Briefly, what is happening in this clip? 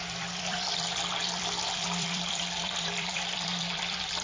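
Steady rushing noise with a low steady hum underneath.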